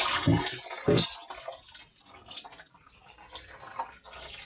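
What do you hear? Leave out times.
Water splashing.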